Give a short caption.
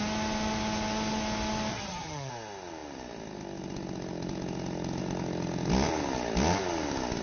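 Used Shingu 40cc two-stroke chainsaw being pull-started.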